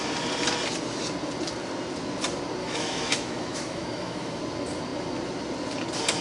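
MEI bill recycler in a change machine taking in five-dollar bills in loading mode: a steady mechanical whir as the bills are drawn in and rolled onto the recycler, with several sharp clicks spread through it.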